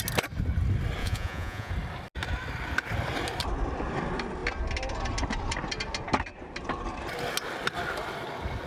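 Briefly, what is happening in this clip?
Stunt scooter wheels rolling on a concrete skatepark bowl, a steady rumble broken by a few sharp knocks.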